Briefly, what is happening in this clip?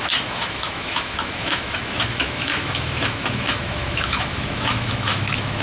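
Close crunching and chewing of a spicy seafood papaya salad with raw water spinach stems and crab.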